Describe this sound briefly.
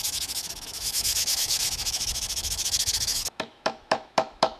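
400-grit sandpaper rubbed by hand over a lacquered wooden high chair to smooth out nibs in the lacquer, a steady scratchy rubbing.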